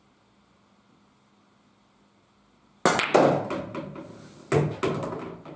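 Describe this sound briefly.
Straight pool break shot on a pool table.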